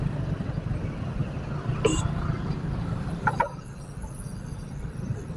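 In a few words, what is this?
wind noise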